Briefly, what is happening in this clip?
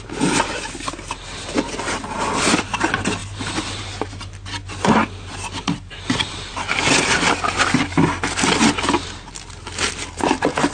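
Cardboard box and plastic bag being handled while unpacking.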